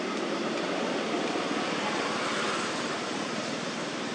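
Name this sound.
ambient noise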